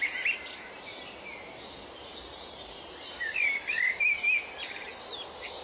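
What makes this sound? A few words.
bird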